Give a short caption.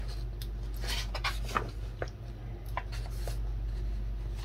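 Glossy magazine pages being handled and turned.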